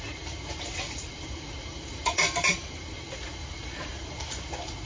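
Two sharp metal clinks close together, a utensil against a pan of frying fish, over a faint steady hiss.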